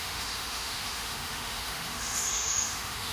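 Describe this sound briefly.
Tropical forest ambience: a steady hiss of insects.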